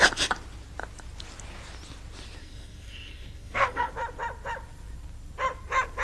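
An animal calling in two quick runs of about five short calls each, the first about three and a half seconds in and the second about a second and a half later.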